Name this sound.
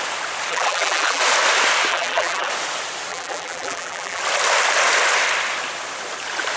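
sea waves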